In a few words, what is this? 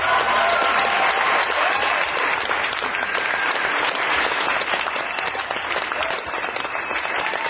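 audience applause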